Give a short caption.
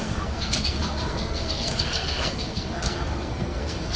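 Birds chirping over a low steady background rumble.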